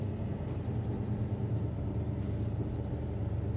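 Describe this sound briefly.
Semi-truck's diesel engine running steadily while the tractor-trailer reverses into a loading dock, with a backup alarm sounding repeated high beeps.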